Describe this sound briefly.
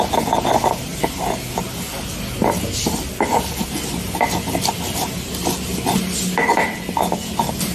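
Stone pestle grinding and pounding red bird's-eye chilies and garlic on a flat stone mortar (ulekan on cobek). Irregular rapid knocks and gritty scrapes of stone on stone, crushing the chilies and garlic toward a fine sambal paste.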